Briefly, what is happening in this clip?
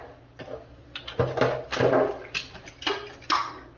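Scattered light knocks, clicks and metallic clinks of tools and fittings being handled.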